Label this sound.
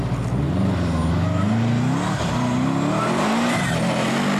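rally car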